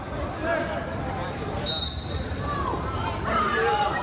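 Coaches and spectators shouting over one another at a wrestling bout in a large gym. About halfway through, a brief shrill high tone is the loudest sound.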